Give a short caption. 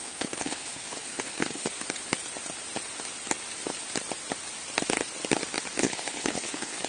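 Steady rain falling on trees and undergrowth, an even hiss with many scattered heavier drops ticking irregularly.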